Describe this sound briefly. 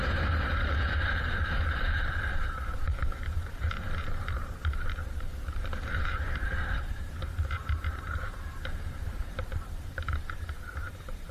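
Ogso Spencer 110 mm freeride skis hissing through powder snow, the swish swelling and fading with each turn, over heavy wind rumble on the camera microphone.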